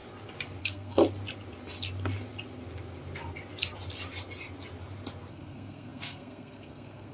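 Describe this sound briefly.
Close-up eating sounds: chewing and biting of crispy fried chicken skin and chicken feet, with scattered sharp crunches and wet chewing.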